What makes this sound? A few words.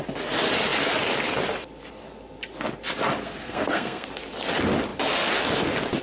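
sofa cushion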